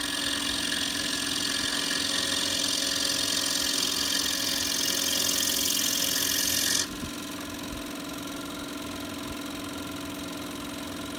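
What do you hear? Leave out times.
Scroll saw running steadily, its reciprocating blade sawing through a small wooden block with a hissing rasp over the motor hum.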